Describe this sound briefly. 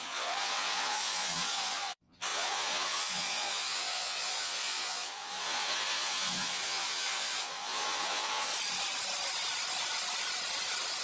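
Angle grinder with a diamond blade cutting ceramic tile: a loud, harsh grinding hiss. It stops a few times, the motor winding down in pitch.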